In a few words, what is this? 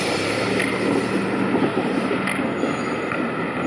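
freight train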